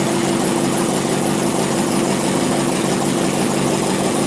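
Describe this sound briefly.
Four-cylinder model vacuum engine (flame-licker), fired by an alcohol burner, running steadily with a fast, even mechanical rhythm.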